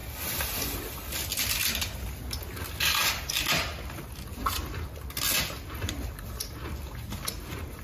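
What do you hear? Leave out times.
Handling noise from a new Equilibrium Tri-Zone horse boot being unwrapped and readied: rustling throughout.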